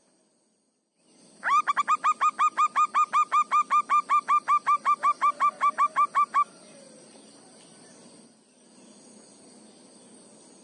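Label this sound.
zebra dove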